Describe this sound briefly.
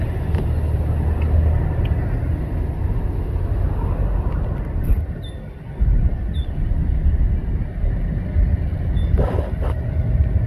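Steady low rumble of road traffic.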